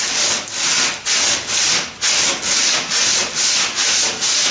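Hand-sanding the edge of a wooden boat plank with a sanding block: quick, even back-and-forth strokes, a little over two a second, a rasping hiss on each stroke.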